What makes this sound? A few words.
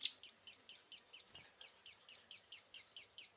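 prinia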